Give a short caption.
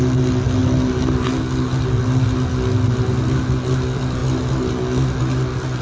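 Large black carpenter bee buzzing steadily as it flies against a window pane, its wingbeat a low, even hum.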